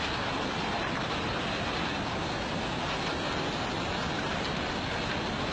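Tsunami floodwater surging inland: a loud, steady rush of churning water.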